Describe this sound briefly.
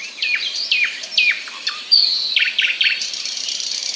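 Wild forest birds chirping and calling over one another.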